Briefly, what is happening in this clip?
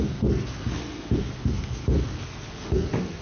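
Marker writing on a whiteboard: a string of short, irregular taps and strokes of the pen tip against the board.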